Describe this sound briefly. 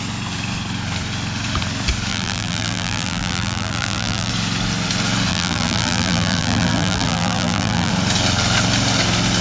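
Husqvarna 6021P push mower's 149cc Kohler single-cylinder engine running steadily while cutting tall grass, growing louder as it comes closer.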